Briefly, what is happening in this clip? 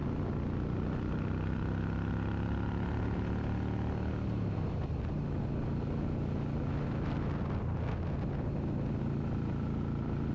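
Harley-Davidson Ultra Classic's V-twin engine and loud exhaust under way on the road, with wind noise.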